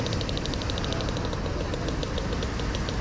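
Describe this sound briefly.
Steady street traffic heard from a moving rider: motor scooters and cars running close by over a low rumble of engine and road noise.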